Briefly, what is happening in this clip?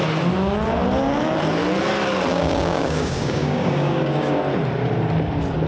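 Drag cars making a hard quarter-mile pass, one of them a twin-turbo big-block 1956 Ford Fairlane. The engine notes climb in repeated rising sweeps as the cars accelerate down the strip.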